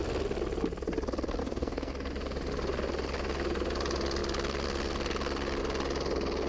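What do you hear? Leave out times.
Helicopter (AS350 single-turbine) running steadily overhead: a continuous rotor and turbine drone with a steady low hum, unbroken throughout.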